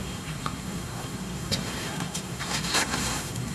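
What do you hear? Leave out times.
Close-miked eating: pizza being bitten and chewed.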